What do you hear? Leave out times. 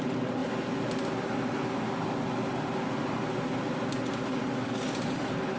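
Steady machine hum with several held tones, like a running fan. Over it, hard dry popcorn kernels clatter onto the glass-ceramic cooktop in three short rattles.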